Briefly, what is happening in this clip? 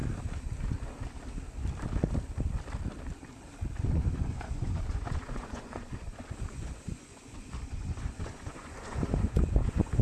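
Wind buffeting the microphone of a mountain biker's on-board camera during a fast descent on a dirt trail, mixed with tyre rumble and the bike rattling over bumps.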